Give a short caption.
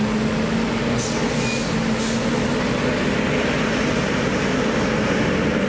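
Freightliner M2 water truck's Cummins ISC diesel running steadily as the truck rolls slowly in low gear, with the hiss of water jetting from its PTO-pump spray heads.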